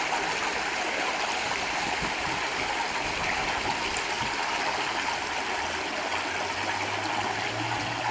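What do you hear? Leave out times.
Water gushing steadily through a wooden canal lock gate and splashing into the lock chamber, a continuous rushing sound.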